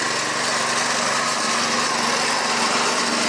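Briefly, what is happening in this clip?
Small gasoline engine of a homemade cable winch running steadily at idle.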